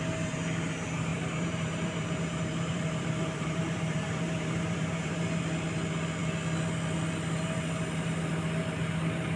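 Diesel engine of heavy construction machinery running at a steady idle: an even, unchanging low hum.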